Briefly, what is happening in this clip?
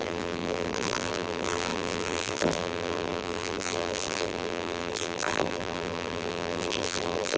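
Large kitchen knife cutting saba bananas and cabbage on a wooden cutting board. The blade hits the board in irregular sharp knocks, some single and some in quick pairs or threes.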